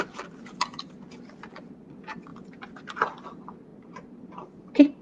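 Scattered small clicks and rustles of a skincare set's packaging being opened and its containers handled, with a sharper click near the end.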